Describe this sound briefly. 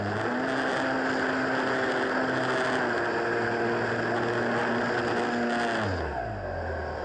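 Onboard sound of an Airfield 1400mm T-28 RC model plane's electric motor and propeller whining under throttle, with wind rushing over the camera.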